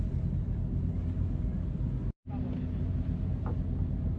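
Motorized outrigger boat's engine running steadily under way, a low drone heard from on board, with a short break in the sound about halfway.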